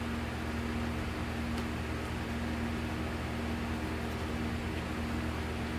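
Steady background hum and hiss of room noise, an even drone with a low fixed tone and no changes.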